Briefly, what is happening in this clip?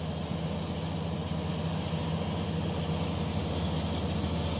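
Heavy diesel engine of snow-clearing machinery running steadily.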